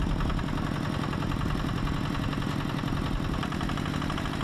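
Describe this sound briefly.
Single-cylinder diesel engines of two-wheel walking tractors chugging steadily under load as they haul trailers through deep mud, with a fast, even knock; the engine sound changes abruptly a couple of times.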